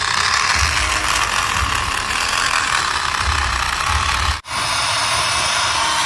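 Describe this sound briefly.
Small electric gear motors of plastic toy RC vehicles whirring and grinding through their plastic gearboxes, with a ratchety clatter. It comes in several stretches broken by brief silent cuts, and the first stretch is a steady high whine.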